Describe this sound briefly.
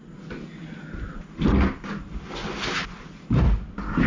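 Small-room handling sounds of a person moving about: a few knocks and thumps.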